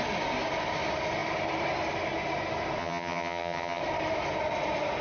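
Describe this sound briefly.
Alstom Metropolis C830 metro train running, heard from inside the car: a steady, even running and rolling noise with no breaks.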